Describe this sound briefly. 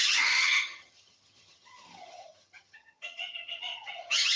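Young parrots giving harsh, rapidly pulsed begging calls while being hand-fed formula from a syringe.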